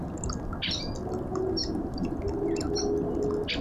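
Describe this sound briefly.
Small birds chirping and tweeting in short, scattered calls throughout.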